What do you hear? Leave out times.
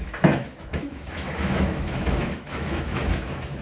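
Rustling and bumping of large woven plastic storage bags being hoisted and pushed onto a wooden wardrobe.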